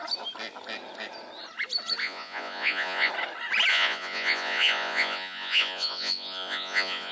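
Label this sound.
duck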